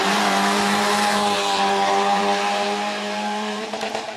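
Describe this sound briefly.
Small hatchback race car's engine revving hard through a cone slalom, its pitch repeatedly climbing and dipping as the driver accelerates and lifts between the cones.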